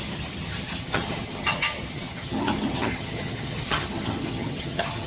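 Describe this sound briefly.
Restaurant kitchen during service: a steady sizzle of food frying on the range under a constant hiss.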